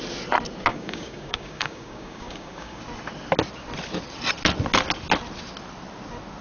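Cast-iron hand wheel and crank of a Willcox & Gibbs sewing machine being handled, its metal parts giving about eight short, sharp clicks and knocks at irregular intervals, the loudest a little past the middle.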